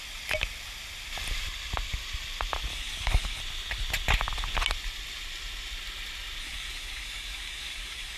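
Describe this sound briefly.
A small forest creek trickling over low rocky cascades, a steady rushing hiss.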